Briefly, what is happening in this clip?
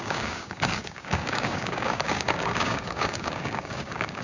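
The deflated Dometic Pico inflatable swag's fabric crinkling and rustling as it is rolled up tight and pressed down.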